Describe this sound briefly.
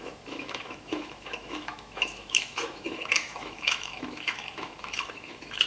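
Close-miked wet eating sounds.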